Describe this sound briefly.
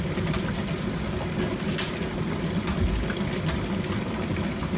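Water boiling in a saucepan on the stove: a steady bubbling, with a few faint clicks here and there.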